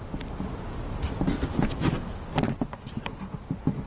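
Footsteps through dry leaf litter: irregular rustling and crunching with a few sharp crackles, the sharpest about two and a half seconds in.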